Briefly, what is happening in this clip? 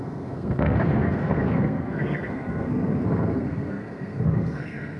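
Thunder.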